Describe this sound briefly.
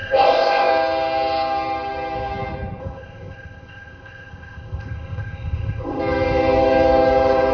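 Air horn of CN ES44DC locomotive 2240 sounding two long blasts for the grade crossing.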